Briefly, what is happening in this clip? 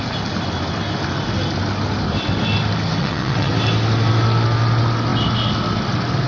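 Steady low hum of running engines, like a crane or heavy vehicle idling, under a constant outdoor noise.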